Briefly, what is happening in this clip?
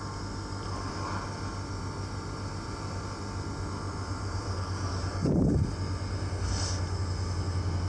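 Hot-air rework station blowing steadily while reflowing the solder on a chip, over a steady low mains hum.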